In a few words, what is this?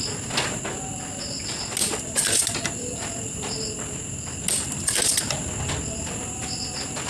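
desoldering pump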